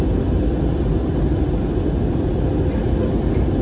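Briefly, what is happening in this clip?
Steady cabin noise of an Airbus A320neo in flight: a low rumble of airflow and its CFM LEAP-1A engines, with a faint steady hum.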